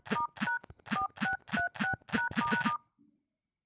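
Smartphone dial-pad key tones as a star-and-hash service code is typed in: about ten quick two-tone beeps, roughly three a second, stopping about three seconds in.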